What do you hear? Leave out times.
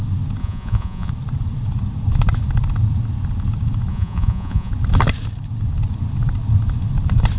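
Car driving on a paved road, heard from inside the cabin: a steady low rumble of engine and tyres, with occasional sharp knocks and rattles.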